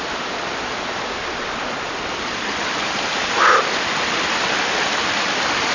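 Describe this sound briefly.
Fast burn rushing and tumbling over rocks, a steady loud rush of water.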